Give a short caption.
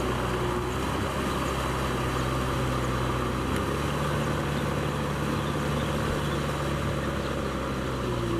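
Diesel tractor engine running steadily under load while it drives a rotary tiller through flooded paddy mud.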